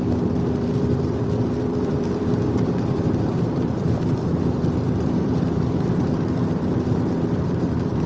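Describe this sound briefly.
Steady road and engine noise inside the cabin of a moving car, an even rumble that holds level throughout.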